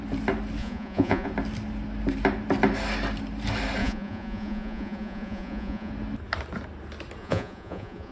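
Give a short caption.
A metal spoon tossing julienned carrots and chopped walnuts in a glass container: a quick run of light clicks and taps.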